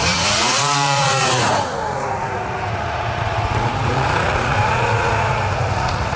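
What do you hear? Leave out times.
Arctic Cat Crossfire 600 snowmobile's two-stroke engine revving up and down over and over.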